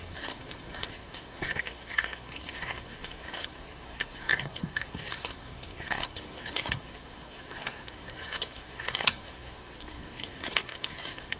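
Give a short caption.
A cat chewing and crunching a raw chicken head close up: a continuous run of irregular, wet crunches and clicks of teeth on bone and gristle.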